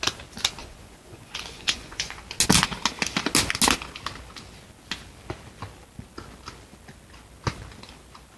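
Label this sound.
plastic bag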